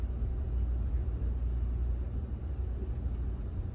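Amtrak passenger car rolling in reverse, a steady low rumble heard from inside the coach.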